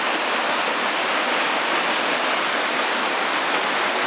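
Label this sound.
waterfall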